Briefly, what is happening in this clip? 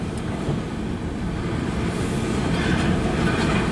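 Freight train's covered hopper cars rolling past: a steady heavy rumble of steel wheels on rail with clickety-clack over the rail joints.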